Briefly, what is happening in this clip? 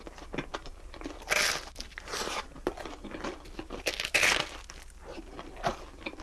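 Close-miked crunching and chewing of a crispy mango croffle (croissant-dough waffle).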